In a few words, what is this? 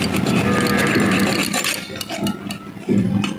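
knife cutting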